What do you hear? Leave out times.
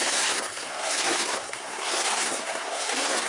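Paddle strokes in shallow creek water.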